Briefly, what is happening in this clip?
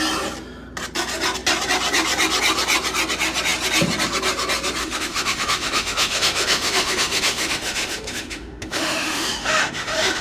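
Wire whisk scraping rapidly around a cast-iron skillet, stirring thick milk gravy and breaking up roux lumps as it thickens.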